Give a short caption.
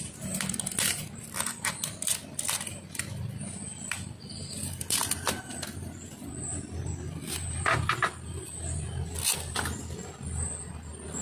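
Kitchen knife cutting through thin fresh bamboo shoots and their sheaths: a string of sharp, irregularly spaced snaps and clicks as the blade bites through the stalks.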